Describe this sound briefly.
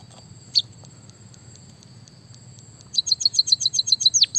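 White-headed munia singing.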